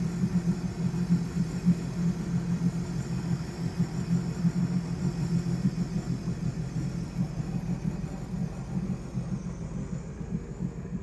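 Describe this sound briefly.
Jet boat engine running steadily while under way, a constant low rumble.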